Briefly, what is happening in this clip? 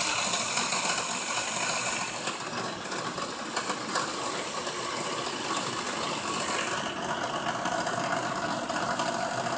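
1999 Montana minivan's 3.4-litre V6 running steadily, up and running again after a new fuel pump cured its no-start, with good fuel pressure.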